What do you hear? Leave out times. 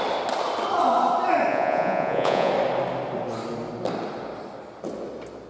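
A Basque pelota ball being struck and smacking off the walls and floor in a rally, a string of sharp impacts echoing around a large indoor court, with voices calling over it.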